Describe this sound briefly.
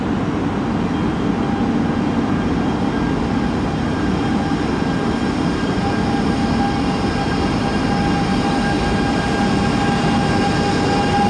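JR East E926 East-i Shinkansen inspection train pulling away from the platform.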